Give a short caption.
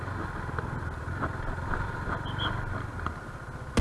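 KTM 390 Duke's single-cylinder engine running at low speed in traffic, heard through the bike-mounted action camera.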